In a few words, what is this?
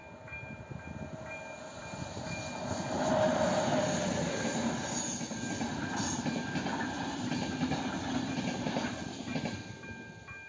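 train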